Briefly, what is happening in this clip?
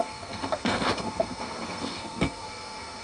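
Screwdriver working the screws out of a computer case: faint scattered clicks and scrapes.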